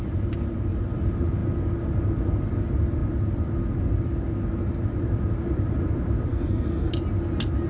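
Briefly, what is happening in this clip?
Steady road and engine noise inside a car cruising at highway speed.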